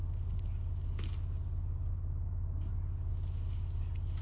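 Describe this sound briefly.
Steady low rumble of an idling engine.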